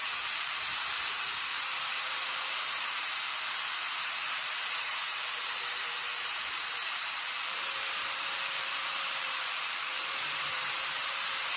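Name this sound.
angle grinder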